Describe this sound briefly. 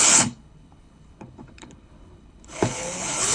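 Bosch GSB 120-LI 12-volt cordless drill driving a screw into pallet wood.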